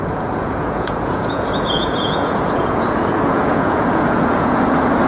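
Steady rumble of distant traffic that slowly grows louder, with a faint, thin, high bird call about two seconds in and a single sharp click just before it.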